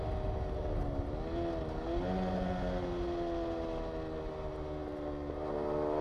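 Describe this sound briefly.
2022 Yamaha YZF-R125's 125 cc single-cylinder four-stroke engine running through a full Akrapovic exhaust system under way.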